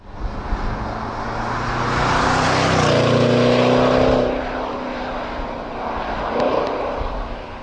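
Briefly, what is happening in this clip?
Jaguar F-Pace SVR's supercharged 5.0 V8 accelerating hard at full throttle, heard from inside the cabin.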